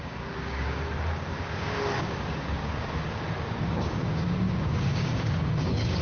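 Inside a 71-605A tram car under way: its traction motors and running gear grow steadily louder as it gathers speed, with a few short clicks and rattles in the second half.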